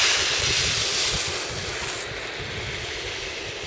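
Lit fuse of a Dynamit Super Böller 1 firecracker fizzing with a steady hiss that slowly fades, the moments before the banger goes off.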